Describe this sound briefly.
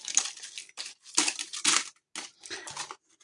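A hand rummaging through an open foil-lined bag of crinkle-cut crisps.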